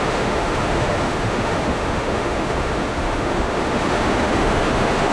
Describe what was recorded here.
Sound wave, On the rocky coast, Abandoned military sites, Tourists, Zoom H6 +Rode NT4